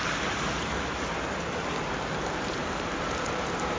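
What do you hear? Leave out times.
Steady rain-like hiss with scattered faint ticks as a Bombardier Talent 2 electric multiple unit approaches.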